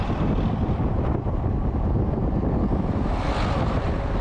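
Loud, steady wind buffeting the microphone of a moving vehicle, with road noise underneath.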